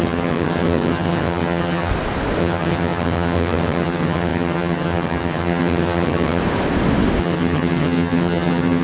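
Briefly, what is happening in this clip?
Steady rush of whitewater from river rapids, with wind buffeting the microphone in a low rumble.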